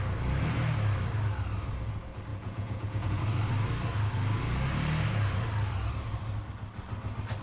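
Yamaha YBR125's air-cooled single-cylinder four-stroke engine idling steadily as it warms up after a cold start.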